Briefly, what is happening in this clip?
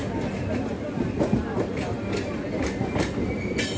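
Indian suburban EMU local train rolling slowly, its wheels clattering over rail joints and crossover points, heard from the open doorway with the express running alongside.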